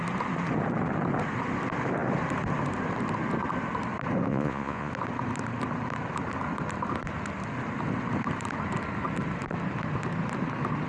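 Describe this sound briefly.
Kawasaki KLE 250 motorcycle riding along in heavy rain: a steady engine hum under a constant rush of wind and rain noise, with scattered small ticks of raindrops.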